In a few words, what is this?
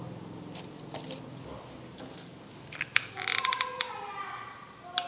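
craft tool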